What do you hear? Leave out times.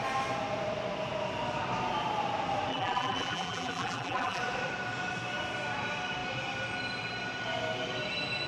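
A Seoul Subway Line 7 train pulls into the station and brakes to a stop, its motors whining in several tones that slide and fall as it slows.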